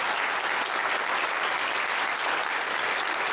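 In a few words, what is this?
audience applause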